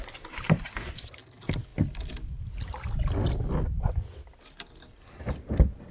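Irregular knocks and rattles of a paddle and fishing rod being handled against the hull of a fishing kayak while a hooked fish is reeled in. There is a stretch of rushing noise in the middle.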